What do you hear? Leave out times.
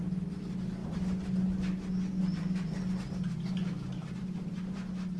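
A steady low humming drone with a row of overtones, swelling and fading slightly in strength, with faint scattered clicks and rustles over it.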